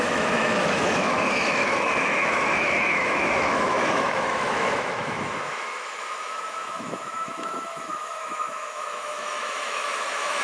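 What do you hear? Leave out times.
Great Western Railway Hitachi Intercity Express Train running through the station at speed without stopping.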